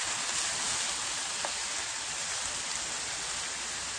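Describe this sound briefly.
Finely chopped ginger and garlic sizzling in hot olive oil in a metal frying pan, stirred with a spatula.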